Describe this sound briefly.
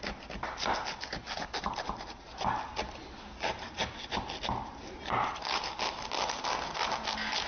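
A serrated knife cutting food on a wooden cutting board.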